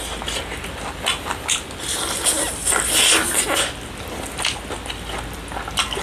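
Close-up eating noises: chewing and biting into boiled chicken and rice, with a few sharp clicks and a louder stretch of chewing in the middle.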